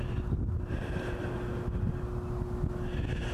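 Wind buffeting the microphone: an uneven low rumble of gusts. A thin steady tone runs underneath and stops about three seconds in.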